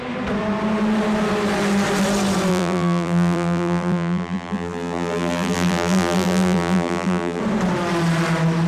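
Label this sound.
race car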